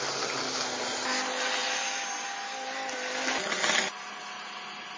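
Dreame Mova S20 Ultra robot vacuum running, a faint steady hum with a few thin whining tones. A brief swell comes about three and a half seconds in, and then the sound drops quieter.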